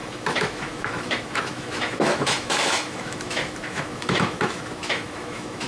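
Scattered small clicks and taps of hands fitting parts back into an open HP laptop's plastic and metal chassis, with a sharp click a little under two seconds in, a short scrape just after it, and two knocks about four seconds in.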